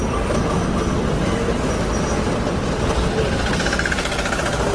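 A taxi's engine and road noise heard from inside the cabin while it drives: a steady low rumble.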